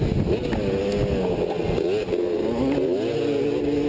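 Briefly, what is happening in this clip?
Racing three-wheeler's engine under hard throttle.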